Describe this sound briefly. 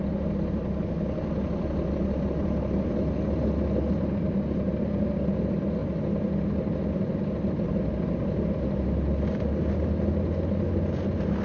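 Caterpillar C13 ACERT inline-six diesel of a NABI 40-SFW transit bus, heard from inside the bus.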